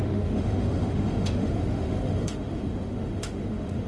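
Diesel-electric locomotive engine idling steadily, with several sharp metallic clicks as the coupler between locomotive and coach is worked by hand.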